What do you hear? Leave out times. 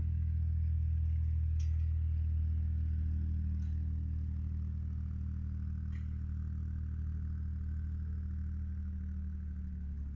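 Narrowboat diesel engine running steadily under way.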